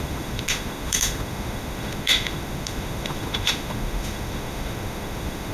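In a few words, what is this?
air revolver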